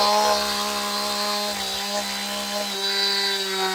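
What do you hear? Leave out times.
Gas chainsaw just started.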